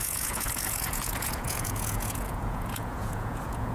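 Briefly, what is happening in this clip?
Close handling noise of a frog lure and baitcasting rod and reel being fiddled with right by the microphone.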